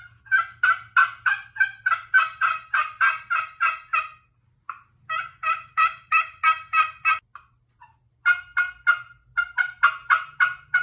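Handmade pot turkey call with a copper strike surface and walnut soundboard, worked with a wooden striker, giving turkey yelps in three runs of about four notes a second, with short pauses between the runs.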